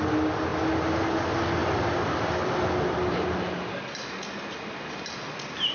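Yurikamome rubber-tyred train running, heard from inside the car: a steady rumble with a motor whine. About four seconds in this gives way to a quieter station hall with a few sharp clicks, then two short high beeps near the end from the automatic ticket gates.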